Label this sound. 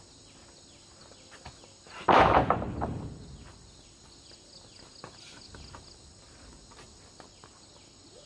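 knock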